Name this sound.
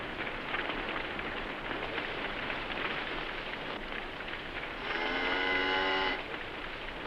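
rain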